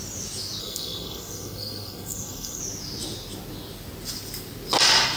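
Handling noise on a wooden workbench: two short scraping, rustling sounds about a second before the end, the first louder and fading over half a second. Before them it is quiet, with faint high chirps in the background.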